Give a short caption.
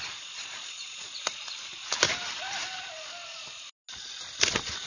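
A steady high-pitched insect buzz.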